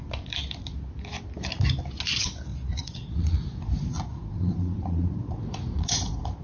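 Utility knife blade prying and scraping at the plastic of a computer mouse: quiet, scattered small clicks and short scrapes, the sharpest about two and a half seconds in and again near the end.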